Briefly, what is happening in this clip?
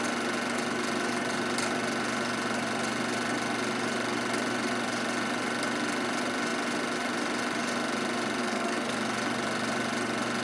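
Film projector running: a steady mechanical whir with a constant hum, unchanging throughout.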